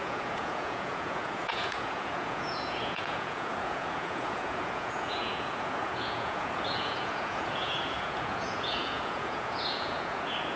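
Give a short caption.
Steady rush of river rapids.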